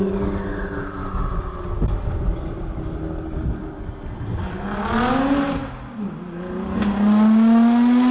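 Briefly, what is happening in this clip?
Car engines revving and accelerating hard with loud exhausts, the pitch climbing, dropping at gear changes and climbing again.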